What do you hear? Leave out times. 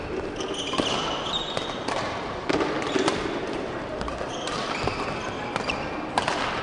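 Badminton play in a sports hall: a series of sharp racket strikes on the shuttlecock, irregularly spaced, with short squeaks of shoes on the court floor over a murmur of background noise.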